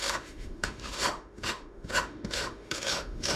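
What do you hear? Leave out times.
Steel putty knives scraping and working thinset mortar: a run of short scrapes, one after another, with two longer scraping passes and a sharp knock.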